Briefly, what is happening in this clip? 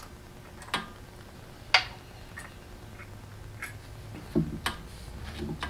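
Scattered light clicks and taps, about ten spread unevenly.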